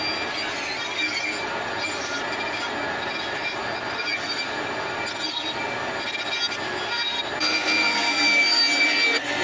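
Bandsaw running and cutting through half-inch plywood: a steady high whine over the rasp of the blade in the wood, a little louder near the end.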